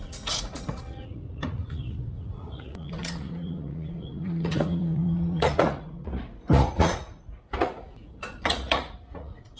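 Torsion springs being wound by hand with steel winding bars: a dozen or so sharp, irregularly spaced metal knocks and clinks as the bars are worked in the winding cone. A low steady tone runs for about three seconds midway.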